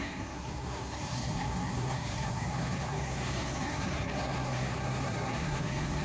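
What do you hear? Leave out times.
Ditch Witch stand-on compact tool carrier's engine running steadily while its log grapple handles log sections.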